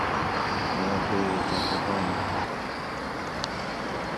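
Steady hum of distant city traffic, with a couple of faint brief high sounds about halfway through.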